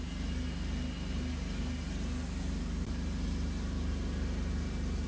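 An engine idling steadily: a low, even hum with a fine regular throb under a steady hiss.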